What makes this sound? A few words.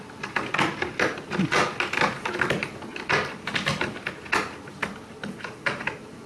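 kitten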